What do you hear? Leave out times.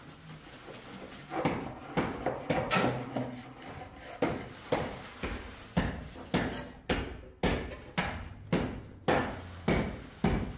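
Repeated sharp knocks of a hand tool striking a hard surface.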